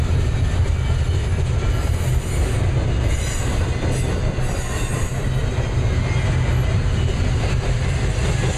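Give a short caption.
Double-stack container train's loaded well cars rolling past.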